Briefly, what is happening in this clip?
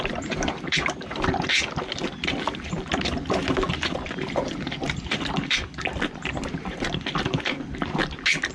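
A calf sucking milk from the nipple of a large nursing bottle.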